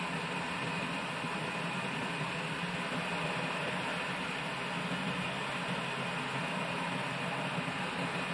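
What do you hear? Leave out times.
Old band sawmill running steadily, its band-saw blade cutting lengthwise through a log.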